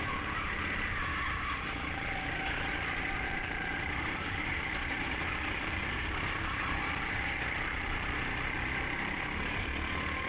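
Go-kart engine running at speed, heard from a camera mounted on the kart, with a steady drone whose pitch drifts slightly up and down.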